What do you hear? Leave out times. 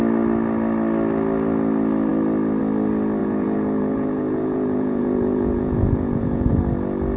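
E57 electromechanical air-raid siren sounding one long steady tone that slowly fades, the continuous note of the all-clear (Entwarnung) signal.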